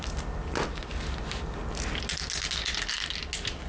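Astrology dice rattled in cupped hands: a sharp click, then a run of rapid clicking and rattling as they are shaken.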